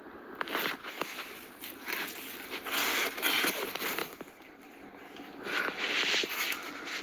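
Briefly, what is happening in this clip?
Crackling, scraping rustle of the cab's carpet and fuzzy insulation being pushed aside by hand close to the phone's microphone, with sharp clicks of handling noise, in irregular bursts.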